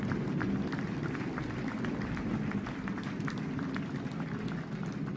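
Audience applauding: a dense patter of many hands clapping unevenly, over a low rumble.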